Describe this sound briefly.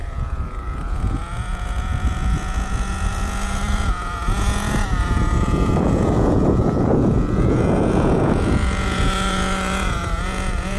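HPI Savage X 4.6 nitro RC truck's 4.6 cc two-stroke glow engine running, its pitch rising and falling as the throttle is worked.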